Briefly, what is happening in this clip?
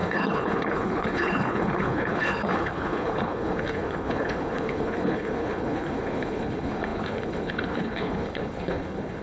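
Model steam locomotive running past on model railway track: rolling mechanical running noise.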